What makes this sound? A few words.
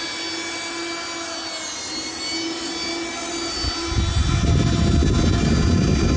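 fan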